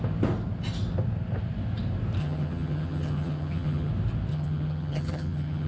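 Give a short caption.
A steady low hum, with short clinks of chopsticks and spoons against ceramic bowls now and then.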